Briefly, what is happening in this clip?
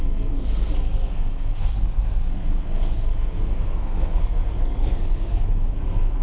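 Rajdhani Express coach running on the rails, heard from inside its toilet compartment: a steady, loud low rumble with a few faint clicks and rattles.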